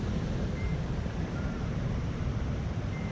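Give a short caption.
Wind buffeting the microphone over the steady rush of river rapids.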